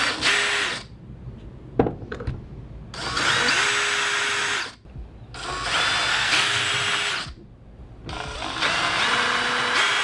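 DeWalt cordless drill boring into a plywood board through a bench vise's mounting holes to mark the four hole positions. It runs in four separate bursts of about two seconds each, the motor whine spinning up as the trigger is squeezed and winding down as it is released.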